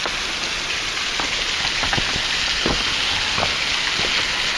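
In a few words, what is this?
waterfall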